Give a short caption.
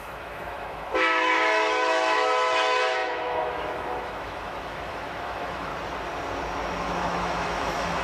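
Multi-chime air horn of the lead CN EMD SD70M-2 locomotive sounding two blasts.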